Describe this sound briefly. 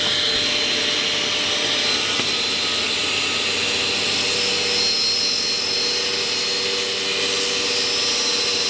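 Vertical panel saw running, its blade ripping about 3 mm off the long edge of an old pine door as the saw head travels along the beam, with dust extraction drawing on the saw head; a steady machine noise with a high hiss.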